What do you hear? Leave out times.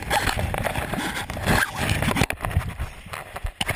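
Wind buffeting the microphone as the pilot descends under a deployed rescue parachute: an irregular, gusty rush with rustling and small knocks, and no engine tone.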